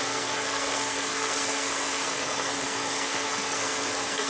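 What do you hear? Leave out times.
Armadillo pieces sizzling steadily as they brown in a frying pan on an induction cooktop, over a faint steady hum.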